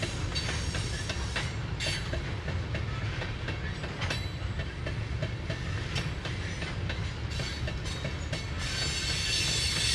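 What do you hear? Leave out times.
Freight train of tank cars rolling past: a steady rumble of wheels on rail with clicks as the wheels cross rail joints.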